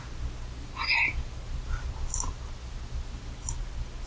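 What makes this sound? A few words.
computer mouse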